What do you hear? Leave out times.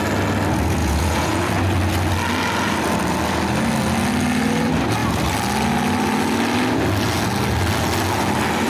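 Several full-size demolition derby cars' engines revving up and down over one another, their pitches constantly rising and falling.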